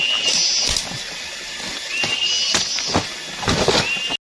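Machete strokes: three sharp knocks, the loudest about two-thirds of the way in, then a short patch of crackling leaves and stems. A chirping call from a forest animal repeats about every two seconds in the background.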